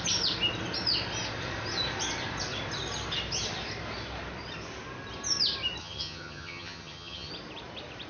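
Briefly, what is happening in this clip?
Several garden birds chirping and calling.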